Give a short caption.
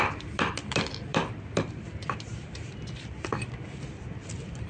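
Wooden stick beating dried tamarind pods against a wooden block.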